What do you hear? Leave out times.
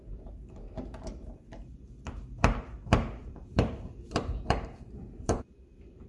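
Phillips screwdriver backing out the screws of a deadbolt's inside thumb-turn plate.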